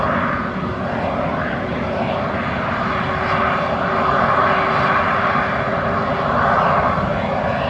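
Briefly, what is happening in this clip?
Airbus A320neo's CFM LEAP-1A turbofans running at idle as the airliner taxis slowly: a steady engine rush with a whine, swelling and easing a little.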